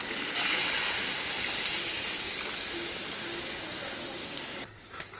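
Liquid poured into a hot clay pot of frying onion masala, setting off a loud sizzling hiss. The hiss swells about half a second in, slowly dies down, and drops away sharply near the end.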